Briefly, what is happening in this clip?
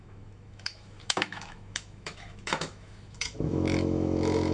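Benchtop vortex mixer running, mixing a microcentrifuge tube of spore-suspension dilution held on its cup.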